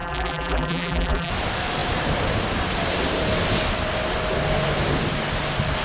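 Steady rush of wind and sea around an IMOCA racing yacht under sail, with wind buffeting the microphone. A faint thin whine holds in the background, sagging slightly in pitch.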